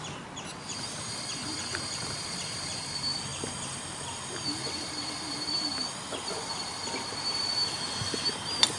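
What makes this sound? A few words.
RC excavator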